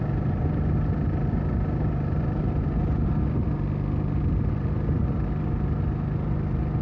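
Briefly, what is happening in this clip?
Champion 4500-watt dual fuel inverter generator's single-cylinder engine running steadily on propane, a constant hum.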